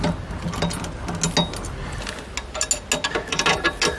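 Metal clicks and clinks of a wrench and steel parts as a nut is fitted and tightened on a power tiller's adjustable plow adaptor; the clicks are sparse at first and come in quick irregular runs from about three seconds in.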